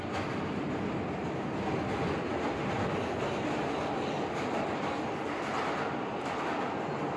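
Alstom R160A subway train running along the track: a steady rumble with a few faint clicks of wheels over the rails.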